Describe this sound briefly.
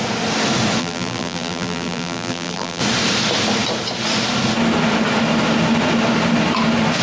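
Mapo tofu cooking in a wok over a gas wok burner: steady sizzling and bubbling under the burner's flame, with a burst of sizzle and steam as liquid hits the hot wok.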